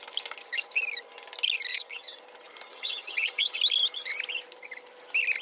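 Small animals chirping and squeaking rapidly in short, high calls, many of them falling in pitch, over a faint steady hum.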